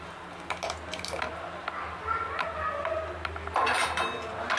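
Kitchen utensils clinking and knocking against a steel cooking pot: scattered light clinks, with the two loudest just before the end, over a steady low hum.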